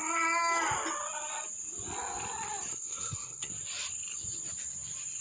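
A cat meowing: one drawn-out meow about a second long near the start, then a fainter, shorter meow around one and a half seconds in.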